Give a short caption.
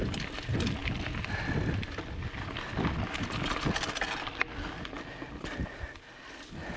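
Specialized Rockhopper 29er mountain bike ridden fast over a dirt trail: tyre noise and wind on the microphone, with frequent knocks and rattles of the bike over bumps.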